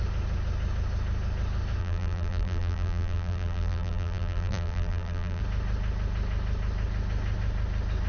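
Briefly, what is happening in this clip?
Land Rover Discovery 1 engine idling steadily, heard from inside the cabin.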